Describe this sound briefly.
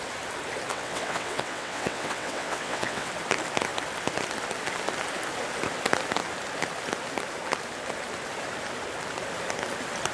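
Rain falling, with many drops ticking close by over the steady rush of a river, slowly growing louder.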